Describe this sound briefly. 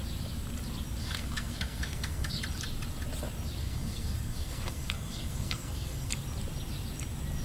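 Outdoor ambience: birds chirping here and there over a steady low background noise.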